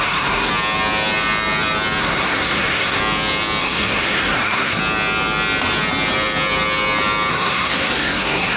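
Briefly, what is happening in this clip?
A steady electric buzz with many overtones, like a small motor running.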